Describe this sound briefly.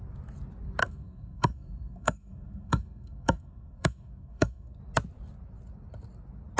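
Fixed-blade bushcraft knife with a 5.6-inch D2 steel blade chopping into a hard branch laid on a stump.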